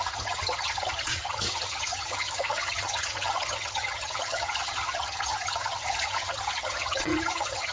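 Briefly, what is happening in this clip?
Steady rain with scattered sharp drips and taps.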